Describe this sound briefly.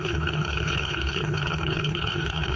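Zipline trolley rolling down its steel cable at speed, a loud, steady hum and rumble of the pulley wheels mixed with wind rushing past the microphone.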